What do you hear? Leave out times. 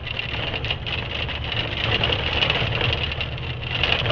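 Truck engine running low and steady, heard inside the cab while driving over a rough, potholed dirt road.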